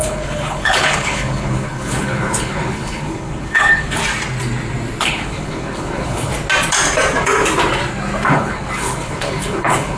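Stainless steel ladle and spoons clinking against steel pots, bowls and plates as food is served and eaten: scattered light clinks, a few of them ringing briefly, with a quick run of several about six and a half seconds in.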